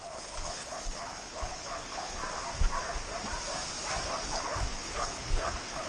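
Pig dog barking over and over in quick succession, the sound of a dog bailing a wild pig, holding it at bay.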